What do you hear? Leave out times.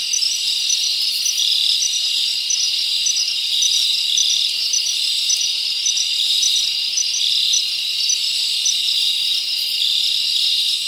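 A chorus of crickets.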